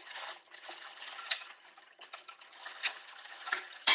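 Clear plastic bag crinkling in the hand under the chute of a triple-head bulk candy machine, with sharp clicks and clacks as the machine's coin mechanism is turned and a portion of peanut M&Ms drops into the bag; the loudest clack comes near the end.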